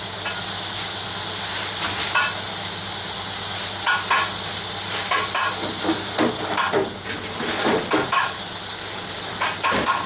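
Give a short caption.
French fries sizzling in the oil of a commercial electric deep fryer over a steady low hum, with repeated sharp metallic clinks.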